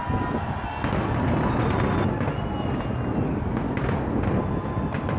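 Large fireworks display going off: a dense run of bangs and crackles, several a second, over a constant low rumbling din.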